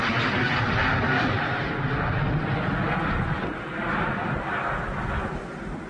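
Airbus A350-900's twin Rolls-Royce Trent XWB engines at takeoff thrust, a loud rumble with a rushing hiss as the jet passes close overhead. It drops off noticeably about three and a half seconds in, then keeps fading as the aircraft climbs away.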